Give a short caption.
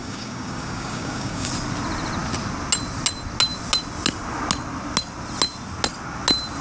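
Tent pegs being hammered into the ground.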